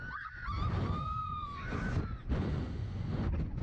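Two women riders screaming on a Slingshot reverse-bungee ride: several long, high wails one after another, over a steady rumble of wind buffeting the ride-mounted microphone.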